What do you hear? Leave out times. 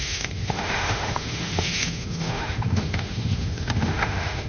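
Gloved hands mixing raw fish pieces in a chilli powder, salt and ginger-garlic marinade on a steel tray: a soft, irregular noise with small clicks.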